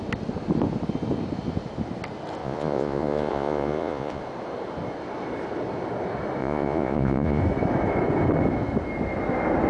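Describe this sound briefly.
DC-10 air tanker's three jet engines passing overhead: a loud, rushing jet noise with a thin high whine that slowly falls in pitch.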